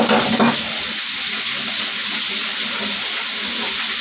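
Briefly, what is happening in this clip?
Flour-dredged chicken drumsticks frying in hot oil: a steady sizzle with irregular sharp pops and clicks, which come thicker at a few points.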